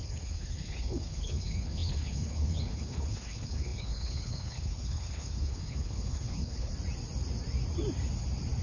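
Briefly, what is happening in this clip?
Outdoor ambience: a steady, high, continuous chorus of insects over a low rumble, with a few short chirps.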